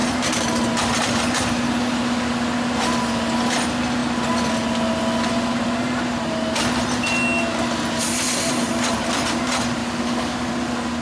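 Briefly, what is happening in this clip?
Diesel rail maintenance machines running during tie replacement.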